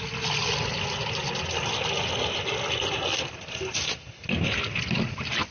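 Water pouring into a stainless steel pan to make rinsing water for fish fillets, a steady trickle for about three and a half seconds. Then a few sharp knocks, the loudest about four seconds in.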